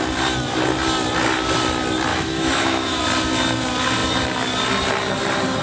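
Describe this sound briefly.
YS 91 SRS two-stroke glow engine in an Align T-Rex 700N RC helicopter running at high revs in flight, its note wavering up and down as the rotor load changes, with the main rotor blades chopping over it.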